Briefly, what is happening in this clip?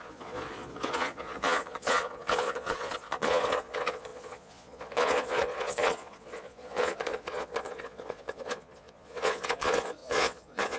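A belt of linked 5.56 mm cartridges clinking and rattling as it is lowered into the belt box of a light machine gun, coming in bursts of metallic clinks with short pauses between them.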